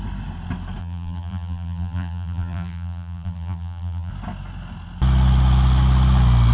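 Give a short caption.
Kubota M6040 SU tractor's diesel engine running steadily under load as its front dozer blade pushes soil.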